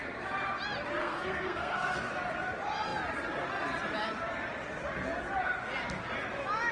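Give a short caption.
Many voices in a gymnasium, spectators and coaches talking and calling out over one another in a steady mix with no single voice standing out.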